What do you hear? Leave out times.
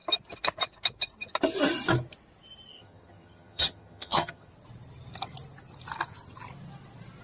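Close-miked handling sounds. First come scattered sharp clicks and knocks.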